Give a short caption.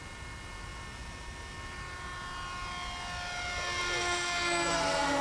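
Electric motor and propeller whine of a radio-controlled model plane.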